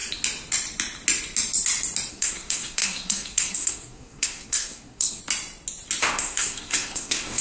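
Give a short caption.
Hands massaging a bare belly and chest.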